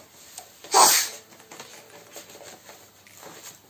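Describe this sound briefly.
Soft rustling as the wig's packaging and contents are handled.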